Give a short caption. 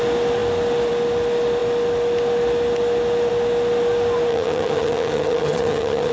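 Cabin noise of an Embraer E175 jet taxiing: a steady rushing hum from its idling CF34 turbofans and air conditioning, with a constant mid-pitched whine over it.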